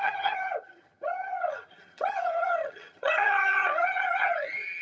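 A string of about five high-pitched screams, each under a second to about a second and a half long, as buckets of snow are dumped over bare skin: shrieks at the shock of the cold.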